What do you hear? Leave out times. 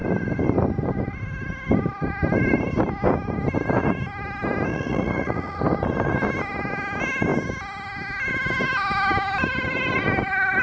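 Two-tone sirens of a police car and ambulances on an urgent run, several alternating hi-lo sirens sounding at once as the vehicles approach and pass.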